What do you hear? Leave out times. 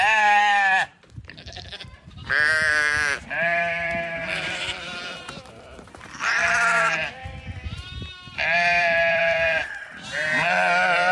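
Sheep bleating again and again.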